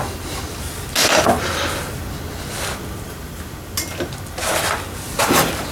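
A single sharp knock about a second in, with a brief ring-out, followed by a few faint clicks and handling noises.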